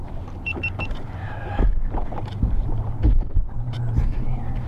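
Three quick high beeps from a GoPro acknowledging the voice command to stop recording, then the boat's motor humming steadily and building, with wind buffeting the microphone in low thumps.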